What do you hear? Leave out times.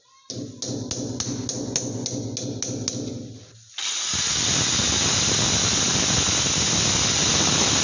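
A hammer tapping a screwdriver point against a glazed ceramic wall tile in quick series of taps, with a short pause, chipping a small dent so the drill bit will not slip on the tile.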